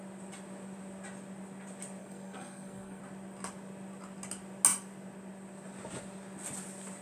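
A steady low electrical hum, with scattered small clicks and taps from welding gear being handled and one sharper click about four and a half seconds in. No arc is struck.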